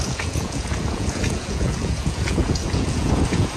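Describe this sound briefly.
Rain falling, with gusts of wind buffeting the microphone as low rumbling thumps.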